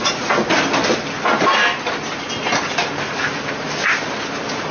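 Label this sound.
metal molds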